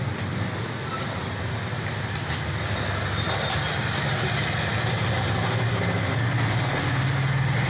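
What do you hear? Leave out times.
Wooden rolling pin rolling back and forth over a wooden board as paratha dough is rolled out.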